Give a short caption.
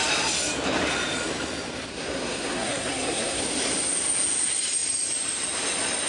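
Freight train of multilevel autorack cars rolling steadily past close by: continuous wheel and rail noise with a clickety-clack.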